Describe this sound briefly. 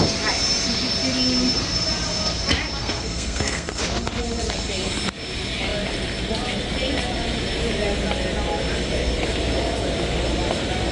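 Ambience inside a retail store: a steady low hum with faint background voices and a few light clicks and rustles.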